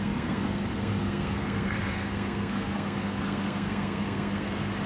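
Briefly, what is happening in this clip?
Aquarium aeration and filter equipment running: a steady, unchanging machine hum with a constant low drone under an even hiss.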